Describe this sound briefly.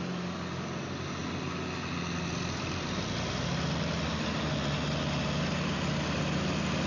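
Kubota farm tractor's diesel engine running steadily under load as it drives a rotary tiller through flooded paddy mud.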